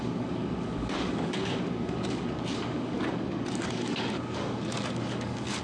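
Kitchen clatter: about six sharp knocks and clicks, the loudest about half a second in, over a steady machine hum.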